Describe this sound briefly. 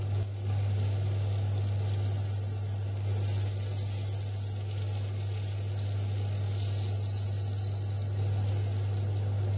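Shrimp frying in hot oil in a nonstick pan, a steady sizzling hiss, over a loud, steady low hum.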